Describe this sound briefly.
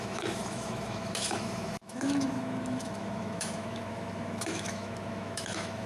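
Home cooking sounds over several short cut clips.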